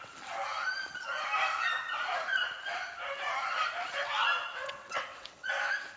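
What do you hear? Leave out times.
Pack of young beagles baying on a rabbit's trail, many voices overlapping in a continuous chorus of bawls and chops with no break.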